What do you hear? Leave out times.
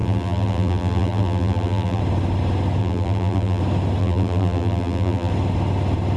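Motorcycle engine running at a steady cruise.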